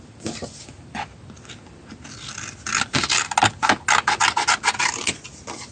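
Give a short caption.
Scissors cutting a printed photo: about five short runs of quick snips, with pauses between them.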